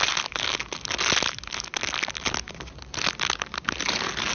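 Clear plastic packaging of squishy toys crinkling and crackling as it is handled and squeezed, loud and continuous with many sharp crackles.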